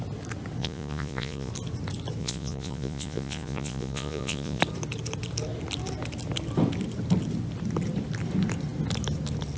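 A cat eating wet pâté cat food from a stainless steel bowl: faint, irregular wet chewing and licking clicks.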